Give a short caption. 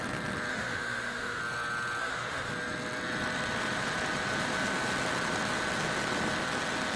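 Bixler 2 foam RC plane's brushless electric pusher motor whining at a steady pitch, heard from an onboard camera under heavy wind rush.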